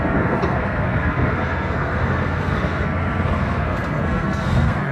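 Steady wind rumble on the microphone over open water, heaviest in the low end, with no clear engine tone.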